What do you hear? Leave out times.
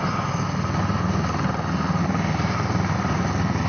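Helicopter running on the ground with its rotor turning: a steady high turbine whine over the low, steady thrum of the rotor.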